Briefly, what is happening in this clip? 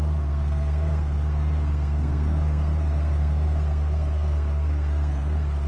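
CFMOTO UForce 600 side-by-side's engine running as it drives, a steady drone whose pitch shifts a few times as the throttle changes.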